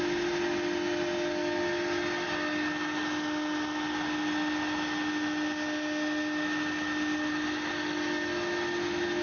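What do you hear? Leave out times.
Biesse CNC router's spindle running steadily as it routs a wood panel: a steady whine over a dense rushing noise.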